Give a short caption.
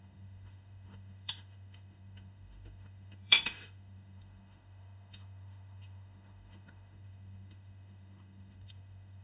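Close-miked chewing and mouth sounds of a person eating a meal by hand, over a steady low hum. A few sharp clicks break through.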